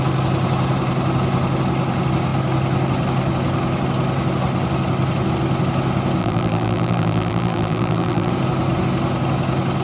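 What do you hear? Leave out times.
New Holland combine harvester running steadily as it unloads grain through its auger, with a Fiat 480 tractor's diesel engine idling alongside: a constant low engine drone with no changes in pace.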